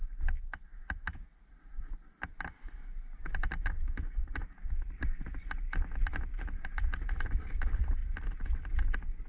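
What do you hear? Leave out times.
Downhill mountain bike ridden fast over a rough dirt forest singletrack: a constant, uneven rattle and clatter of the bike and mount jolting over roots and bumps, over a heavy rumble of wind on the microphone.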